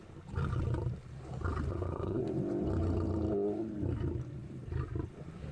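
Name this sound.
lion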